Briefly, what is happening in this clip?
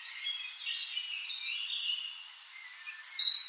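Several songbirds singing over one another: a dense mix of high chirps, whistles and fast trills.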